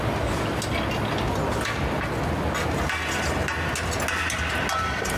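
Scattered metallic clicks and knocks from hand tools and the steel lower intercooler support brace as its bolts come out and the brace is taken down, over a steady low hum.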